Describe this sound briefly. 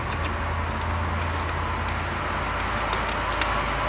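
Engine oil being poured from a plastic jug into the engine's oil filler opening.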